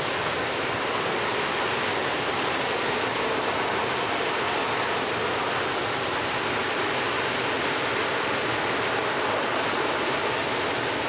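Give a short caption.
Dam outlet discharge on the Boise River at about 8,500 cfs: a steady rush of water blasting from the outlet pipe as a rooster-tail spray and crashing into the churning river.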